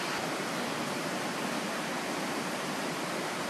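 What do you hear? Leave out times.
Steady rain, an even hiss.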